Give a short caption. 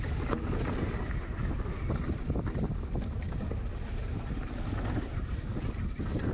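Mountain bike descending a rough dirt-and-rock trail: wind buffets the camera microphone in a steady rush, with frequent knocks and rattles from the bike over the bumps.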